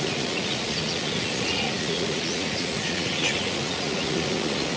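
Steady outdoor background noise, with a few faint bird chirps.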